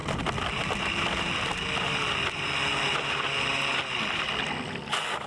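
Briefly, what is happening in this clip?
Onboard sound of an RC Polaris flying boat's motor running as the model taxis across the water and up onto the bank, with water and wind noise against the hull.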